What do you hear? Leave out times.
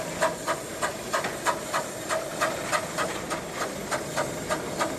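A 12-inch gauge 0-4-2 tank steam locomotive working under steam.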